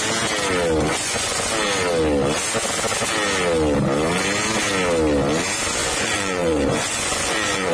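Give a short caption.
Yamaha Jupiter Z underbone's 130cc road-race-tuned four-stroke single, fitted with an aftermarket racing silencer, revved over and over while standing still.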